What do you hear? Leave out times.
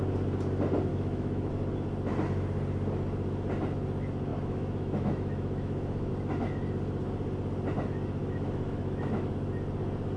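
GV-E400 series electric-diesel railcar running, heard from inside the front car: the diesel engine driving the generator gives a steady drone under irregular clicks of the wheels over rail joints.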